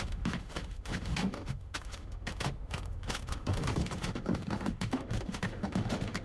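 A freshly landed flounder flopping in a landing net and on a fiberglass boat deck: a rapid, irregular run of slaps, clicks and knocks, with the net's frame and handle clattering against the hull.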